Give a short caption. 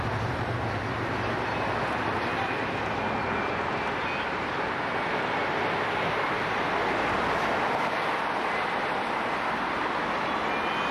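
Steady outdoor rumble and hiss.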